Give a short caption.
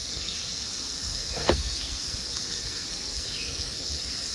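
Steady high-pitched insect drone over calm water.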